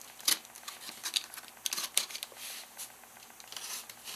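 Hands handling a cardboard shipping box: scattered taps, scrapes and rubs on the cardboard, the sharpest tap about half a second in.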